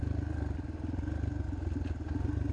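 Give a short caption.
Yamaha TTR230 dirt bike's single-cylinder four-stroke engine running under load on the trail.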